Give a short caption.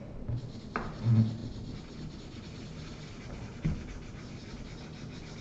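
Felt-tip markers drawing on paper on a table.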